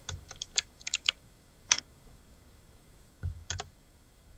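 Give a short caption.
Computer keyboard typing: scattered single keystrokes and a quick run of them, about a dozen sharp clicks with pauses in between.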